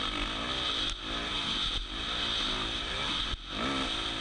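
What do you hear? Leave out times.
Kawasaki KX450F four-stroke single-cylinder motocross engine being ridden hard, revving up and backing off over and over as the rider shifts through the gears and brakes into corners, with a few short knocks from the bike over the track.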